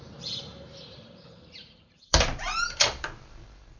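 Door latch and handle clacking loudly about halfway in, with a short squeak, then a second sharp click. Faint bird chirps are heard before it.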